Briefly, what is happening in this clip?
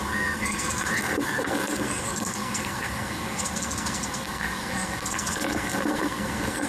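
Little owl moving about inside a wooden nest box: irregular scratching, scuffing and knocking as its claws and body shift over the floor litter.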